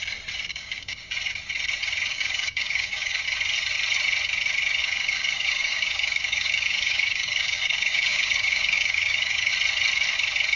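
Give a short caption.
Small speaker driven by a DFPlayer Mini MP3 module playing back an audio file: a loud, thin, hiss-like noise with no bass.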